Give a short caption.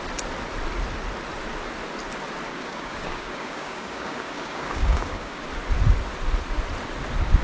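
Shallow lake water running over rocks as a steady, even wash.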